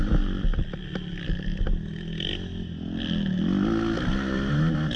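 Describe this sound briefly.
Motocross dirt bike engine revving on a trail ride, its pitch rising and falling over and over as the throttle is worked.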